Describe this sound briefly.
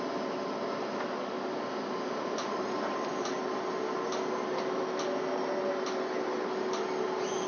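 Cabin noise of a city transit bus under way, a steady hum with a constant tone.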